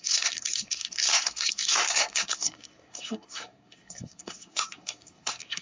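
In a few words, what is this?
card pack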